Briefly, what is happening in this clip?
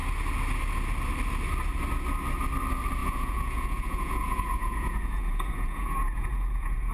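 Motorcycle engine running at road speed with wind noise on a handlebar-mounted camera.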